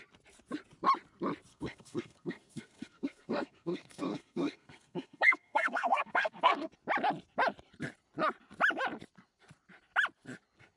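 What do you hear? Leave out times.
A small hunting dog barking and yelping in quick runs of short yips while it digs at an armadillo in its burrow, with the scratch of dirt being clawed loose.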